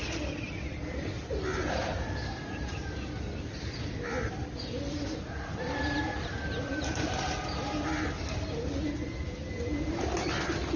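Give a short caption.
Flock of domestic pigeons cooing, with wings flapping now and then.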